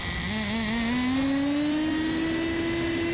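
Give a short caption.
Nitro RC car's small glow-fuel engine, fitted with a tiny turbo kit, running close to an onboard microphone. It runs at low revs.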